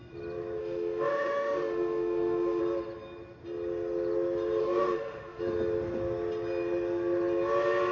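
The steam whistle of Southern Railway No. 401's locomotive sounds a three-note chord in three long blasts. The first two blasts end about 2.5 and 5.2 seconds in, after short breaks, and the third blast runs on.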